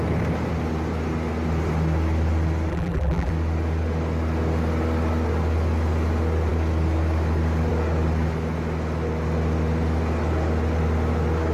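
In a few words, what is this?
airplane engine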